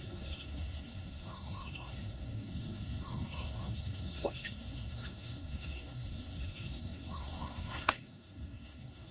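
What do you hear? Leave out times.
A steady high-pitched chorus of crickets.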